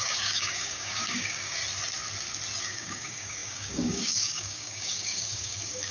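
Raw chicken pieces sizzling in hot oil and fried onions in a clay pot as they are browned, stirred with a wooden spatula; one louder stirring sound about three and a half seconds in.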